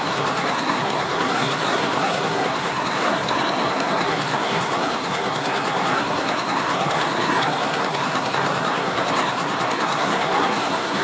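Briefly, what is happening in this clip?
Concrete mixer running steadily, its small stationary diesel engine turning the mixing drum at an even, unchanging pace.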